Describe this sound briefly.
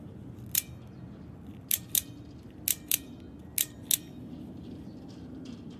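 Italian OTF stiletto switchblade firing and retracting its blade: sharp metallic clicks, mostly in quick pairs.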